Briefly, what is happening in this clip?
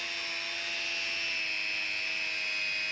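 Angle grinder with a polishing disc running against a stainless steel flat bar, a steady motor whine that sags a little under load.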